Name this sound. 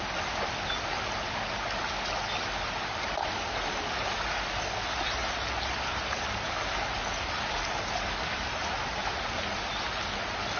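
river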